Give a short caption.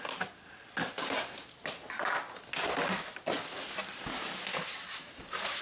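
A cardboard shipping box being opened and unpacked by hand: cardboard flaps and packets handled with irregular knocks and scrapes, crumpled kraft packing paper rustling and crinkling, and small cloth bags set down on a countertop.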